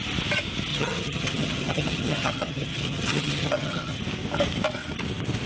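Food sizzling on a camp barbecue, with a few short clicks of a cooking utensil.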